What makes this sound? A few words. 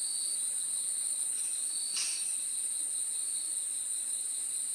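background hiss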